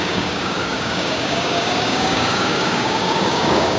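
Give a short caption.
São Paulo Metro train pulling out of the platform, its traction motors whining upward in pitch as it gathers speed over a steady rumble of wheels on rail.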